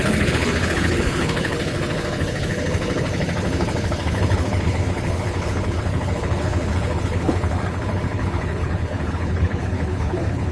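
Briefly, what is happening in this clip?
Motor vehicle engines idling in stopped traffic: a steady low hum.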